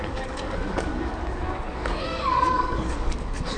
Schiltigheim, France - La cours de récréation - Part 2
Recorded by the children of Mermoz School in Strasbourg, using a parabolic reflector and Zoom H1 recorder, some children playing in the schoolyard afterschool.
28 January 2016, ~17:00